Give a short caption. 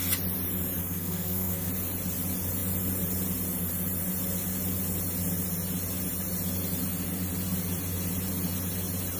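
Gravity-feed airbrush spraying paint, a steady hiss of compressed air, over a steady low hum.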